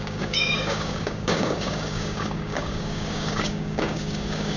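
Black corrugated plastic cable duct being pulled hand over hand, with scraping and rubbing knocks from the ribbed plastic and a brief squeak under a second in, over a steady low hum.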